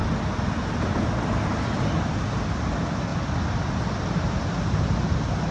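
Steady traffic rumble from the Interstate 95 overpass above the skatepark.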